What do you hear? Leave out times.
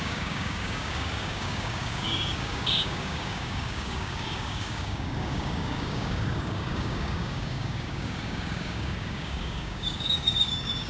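Dense road traffic of cars, motor scooters, motorcycles and auto-rickshaws running past in a steady rumble.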